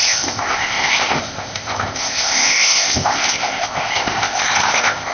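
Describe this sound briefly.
A Rottne H21D forestry harvester runs with a steady drone while its LogMax 7000C head feeds a log through and bucks it into lengths.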